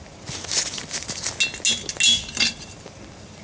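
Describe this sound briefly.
Side cutters working at thin sheet-metal drum retainer washers on the studs of a drum brake, cutting them off: an irregular string of sharp metallic clicks and clinks, some with a brief ring.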